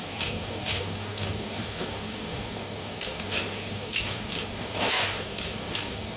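Knife blade drawn along a salmon's backbone, ticking and scraping against the bones in a series of irregular clicks, with one louder, longer scrape about two-thirds through. A steady low hum runs underneath.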